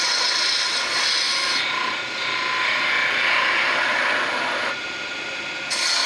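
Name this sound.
wood lathe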